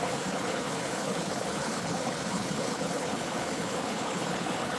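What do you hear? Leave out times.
Small mountain creek rushing, a steady close hiss of moving water.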